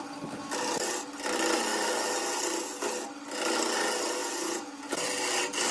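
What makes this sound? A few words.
wood lathe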